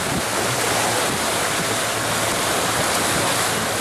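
Loud, steady rush of a boat's churning wake water while it runs at speed, with the low drone of its engine underneath.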